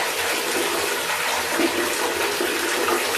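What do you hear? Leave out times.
Water running and splashing in a bathroom sink while a batch of Lego bricks is washed by hand in a plastic basin, with scattered small clicks.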